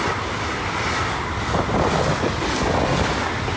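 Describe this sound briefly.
Intermodal freight train approaching and running through the station at speed.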